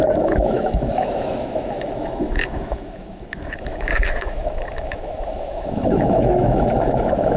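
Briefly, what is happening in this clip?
Scuba regulator breathing underwater.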